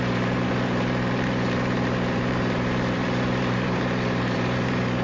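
Tractor diesel engine running loud and steady at a constant speed while the tractor drives along the road, heard from the open driver's seat.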